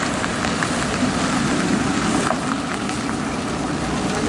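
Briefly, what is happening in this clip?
Steady outdoor rushing noise with a few faint clicks.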